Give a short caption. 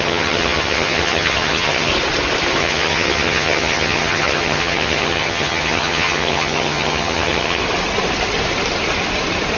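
Rainwater runoff spilling in a small cascade over a rock ledge and running across stones, a steady splashing flow.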